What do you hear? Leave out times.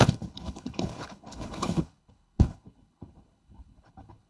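Crinkling and rustling of a plastic bag and handling of cardboard packaging, in irregular bursts.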